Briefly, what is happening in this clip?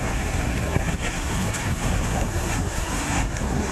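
A rice combine harvester runs steadily under load, cutting and threshing standing rice: a loud, continuous engine-and-machinery din with a deep rumble.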